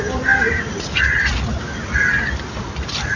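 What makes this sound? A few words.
bird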